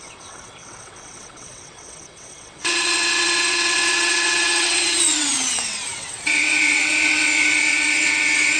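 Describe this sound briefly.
A small metal rod being rubbed by hand with an abrasive pad, in quick raspy strokes.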